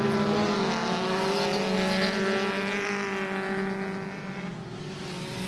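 Race cars' engines running hard on a dirt track, a steady engine note that swells about two to three seconds in and fades somewhat near the end.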